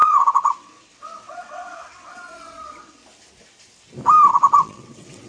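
Zebra dove (perkutut) cooing: a loud, quickly pulsing coo about half a second in and again about four and a half seconds in, with softer drawn-out cooing notes between. A low rushing noise sets in with the second coo.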